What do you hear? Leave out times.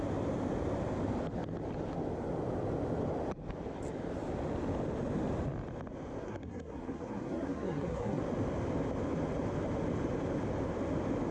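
Steady rushing of creek water pouring over a low dam, loud and even, with a few brief dips.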